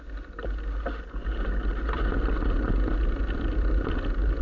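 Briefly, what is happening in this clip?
Wind buffeting the camera microphone and mountain-bike tyres rumbling over a rough gravel track, with sharp knocks and rattles from bumps.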